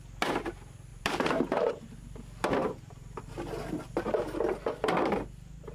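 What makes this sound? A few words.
knocks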